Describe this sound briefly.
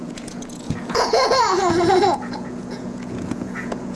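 A young child laughing in high, wavering giggles, in three bouts.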